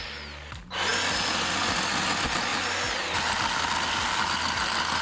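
Small electric chainsaw cutting through tree branches: a short burst of motor whine that stops about half a second in, then a longer run whose pitch drops midway as the chain bites into the wood.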